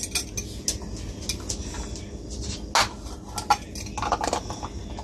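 Light clicks and clinks of kitchen utensils and ingredient containers being handled, with one sharp knock about two and a half seconds in.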